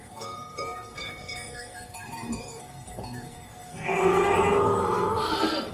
Concert at Der Kanal, Weisestr. - Der Kanal, Das Weekend zur Transmediale: Baignoire
Engineering sound memory manipulator and dear neighbour of DER KANAL, Baignoire, performs live from in to the outside making us look like dreaming sheep, so much did it astonish to travel in sonic spheres like these.
Deutschland, European Union, January 2011